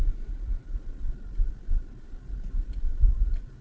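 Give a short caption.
Low, uneven rumble that swells and fades, with a faint steady high whine beneath it and a few faint clicks.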